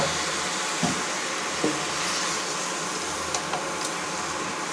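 Boiled eggs being stirred with a spatula in a steel pan of fried onion masala: a few light scrapes and knocks over a steady sizzling hiss.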